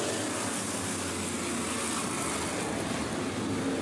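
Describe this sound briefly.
A field of 602 crate late model dirt cars with GM 602 crate V8 engines running together around the track, a steady, continuous engine sound.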